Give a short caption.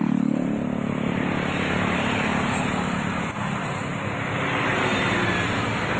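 Busy highway traffic passing close: motorcycles, cars and buses going by with a steady rush of engine and tyre noise.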